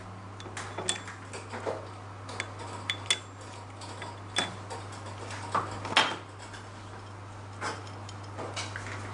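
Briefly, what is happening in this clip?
Metal scooter CVT parts (clutch assembly, clutch bell, variator pieces) being handled and set down on a steel workbench: irregular clinks and clanks, over a steady low hum.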